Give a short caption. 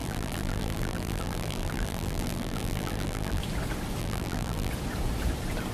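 Steady rain: a dense, even hiss full of countless small drop impacts.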